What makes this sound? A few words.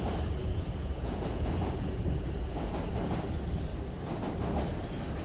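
subway train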